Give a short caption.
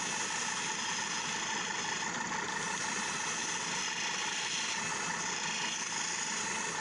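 Motor-driven lapidary polishing wheel running steadily while a turquoise stone is held against its rim for the finishing polish.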